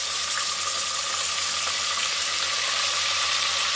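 Raw minced beef sizzling in hot oil in a pressure cooker as it is dropped in: a steady frying hiss.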